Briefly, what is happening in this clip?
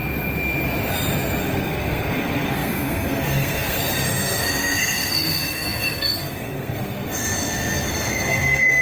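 Freight train of autorack cars rolling past close by, a steady loud rumble of wheels on rail, with short high-pitched wheel squeals now and then.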